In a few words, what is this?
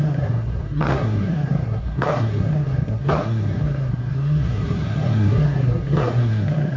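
motorcycle exhaust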